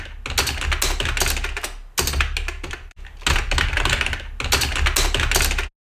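Computer keyboard typing in quick bursts of keystrokes with short pauses between them, stopping abruptly about five and a half seconds in.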